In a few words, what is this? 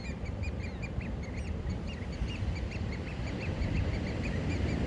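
ocean waves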